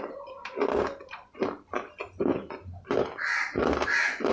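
Close-miked chewing and crunching of a wet bar of food, with loud bites and wet mouth clicks. Two longer, harsh sounds come just after three and a half seconds and again about four seconds in.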